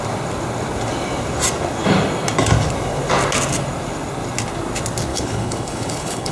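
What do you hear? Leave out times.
Adhesive under an iPad 2's digitizer glass popping as the heated glass is pried up with plastic picks and a spudger: scattered small clicks and crackles, a few sharper snaps among them.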